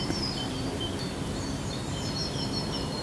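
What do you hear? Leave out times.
Small birds chirping repeatedly in quick high phrases over a steady low background rumble.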